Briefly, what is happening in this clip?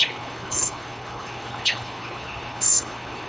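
Northern mockingbird singing over a faint steady hum.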